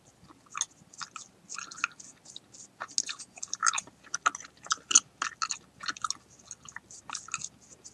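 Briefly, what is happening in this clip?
Bubble gum being chewed with the mouth open: a steady, irregular run of short clicks.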